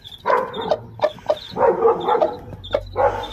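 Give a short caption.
Aseel rooster clucking in short low bursts while pecking grain from a plate, its beak tapping sharply on the dish many times. A faint high chirping repeats evenly behind it.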